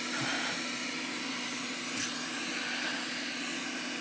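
Hot-air rework station's blower running steadily, a hiss with a low hum under it, with a couple of faint taps as aluminium-foil masking is handled.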